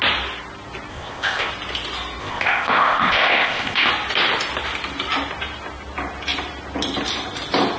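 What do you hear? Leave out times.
Irregular small plastic clicks and taps as Cat5 cable ends with RJ45 connectors are handled and fitted into a plastic mounting strip.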